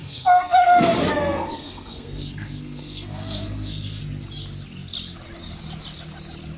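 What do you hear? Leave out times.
A flock of domestic pigeons cooing and flapping their wings on the ground, with dense high chirping throughout.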